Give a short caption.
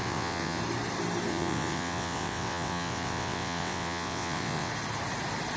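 Fountain water jets splashing into a basin.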